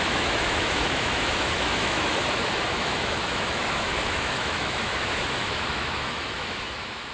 at the small river dam of the Dhünn.
Water floating down an artifical concrete halfpipe.
soundmap d - social ambiences - and topographic foeld recordings